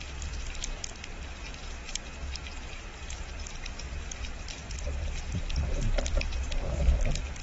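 Underwater sea ambience heard through a camera housing: a constant crackle of scattered sharp clicks over a low water rumble. A louder low swishing and rumbling comes in during the second half, swelling near the end.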